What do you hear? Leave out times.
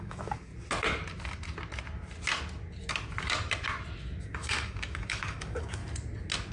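Hands handling a smartphone's cardboard retail box and its packaged accessories: scattered clicks, taps and rustles.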